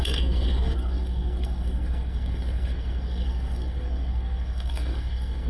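A person biting into and chewing fuchka (crisp hollow puri shells) close to the microphone: one sharp crunch under half a second in, then chewing. A steady low hum runs underneath.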